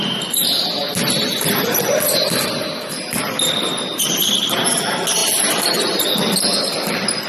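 Sneakers squeaking on a basketball court: a string of short, high squeaks at shifting pitches, with the thuds of a basketball bouncing.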